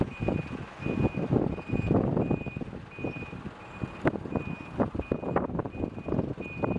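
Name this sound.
reversing alarm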